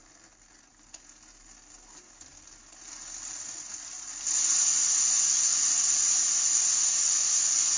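Small DC motors of a homemade model radial engine running a propeller: a low steady hum that grows louder, then from about halfway through a much louder, even hissing whir.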